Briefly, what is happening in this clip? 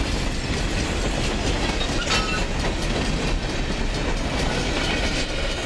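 Freight train cars, mostly LPG tank cars, rolling past close by: a loud, steady rumble of steel wheels on rail with sharp clicks over the rail joints.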